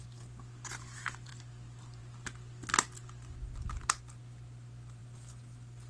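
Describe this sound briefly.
Handling of a plastic Blu-ray case and its cardboard slipcover: a scattering of sharp clicks and taps as the case is shut and slid into the sleeve.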